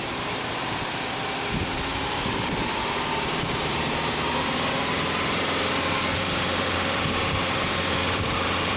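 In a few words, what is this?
car engine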